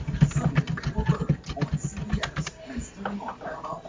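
Typing on a computer keyboard: a rapid run of key clicks.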